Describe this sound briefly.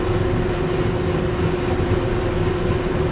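R62A subway train running steadily at speed, heard from inside the front car: an even rumble of wheels on rail with a constant steady hum.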